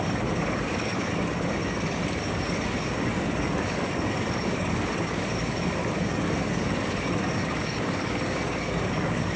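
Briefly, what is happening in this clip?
Helicopter hovering low with a cable hook for a lift: steady, loud rotor and engine noise.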